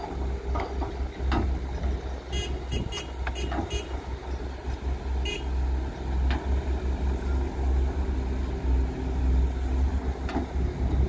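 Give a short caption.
Volvo EC210B hydraulic excavator's diesel engine running under load while it digs and swings soil, with other excavators working nearby, a low steady rumble and scattered knocks of bucket and clods.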